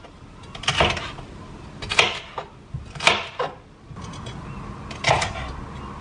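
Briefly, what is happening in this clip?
Chef's knife slicing a bell pepper on a cutting board.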